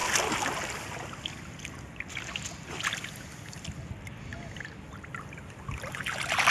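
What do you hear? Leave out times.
Shallow muddy water sloshing and splashing as people wade and reach into it by hand.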